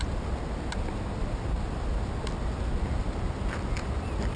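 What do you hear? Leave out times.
Wind rumbling low and unevenly on the camera microphone.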